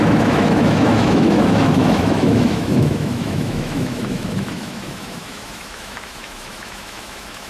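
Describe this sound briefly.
Recorded rain falling steadily.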